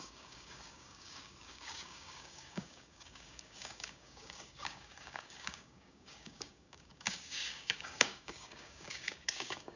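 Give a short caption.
Hands handling planner covers, a fabric cover and a clear plastic overlay, giving a string of faint, irregular rustles, crinkles and soft taps.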